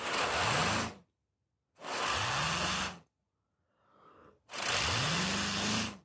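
Three long blasts of air blown at a small turbine made of tin-can blades on a PC-fan generator. Each is a loud hiss with a low hum under it that rises in pitch and levels off as the rotor spins up.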